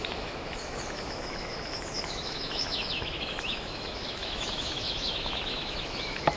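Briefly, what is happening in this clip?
Outdoor ambience.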